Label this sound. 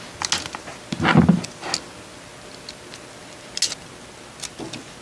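metal scraping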